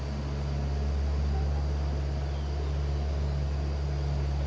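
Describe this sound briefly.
Zoo tram's engine running steadily as the tram drives along, a constant low hum.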